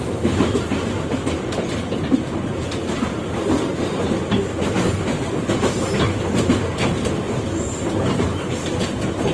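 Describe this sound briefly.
Type E metro train heard from inside the carriage as it pulls away.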